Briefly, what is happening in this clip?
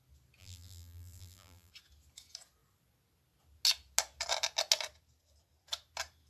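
Plastic clicks and rattles from a USB wall charger and a USB cable being handled, with the cable's plug pushed into one of the charger's ports.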